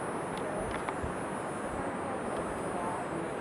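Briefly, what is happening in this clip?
Rain-forest ambience: a steady high-pitched insect drone over a constant hiss, with a few faint clicks.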